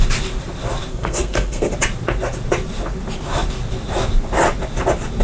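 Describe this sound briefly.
Chalk drawing on a chalkboard: many short scraping strokes and taps, irregular, as dimension lines are ruled onto a technical drawing.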